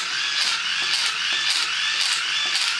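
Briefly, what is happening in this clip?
CDR King hand-crank USB dynamo being cranked by hand, its plastic gears whirring steadily under the load of a USB light.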